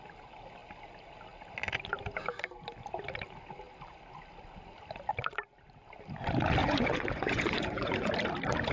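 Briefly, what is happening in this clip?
Scuba regulator heard underwater.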